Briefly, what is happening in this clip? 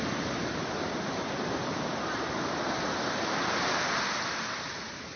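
Ocean surf breaking and washing up the beach.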